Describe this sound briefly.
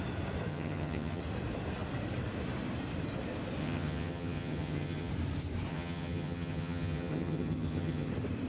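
Florida East Coast Railway double-stack intermodal freight train rolling past at steady speed: a constant rumble of the container well cars, with wheels clicking over the rail joints. Light wheel squeal comes and goes.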